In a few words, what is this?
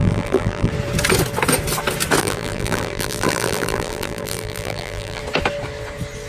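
water pump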